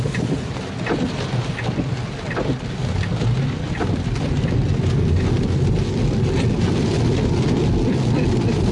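Rain tapping on a Tesla's roof and windshield, heard from inside the cabin. The wet hiss of tyres on the road builds as the car pulls away and picks up speed, then eases near the end.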